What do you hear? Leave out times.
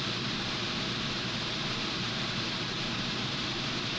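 Steady, even hiss of background noise with a low hum underneath, unchanging throughout.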